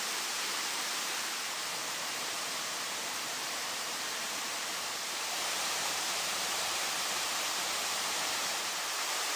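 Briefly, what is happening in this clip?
Storm-swollen creek in full flow, muddy floodwater rushing over rock ledges and a rock waterfall.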